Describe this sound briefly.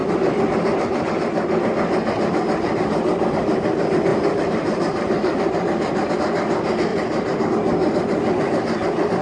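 Polson Logging Co. No. 70, a 2-8-2 steam locomotive, working steadily under way: rapid, even exhaust chuffing from the stack, the locomotive's "stack talk".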